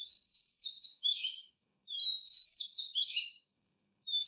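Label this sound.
bird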